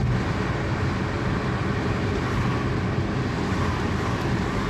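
Steady engine and road noise inside the cabin of a moving car, with a brief low thump right at the start.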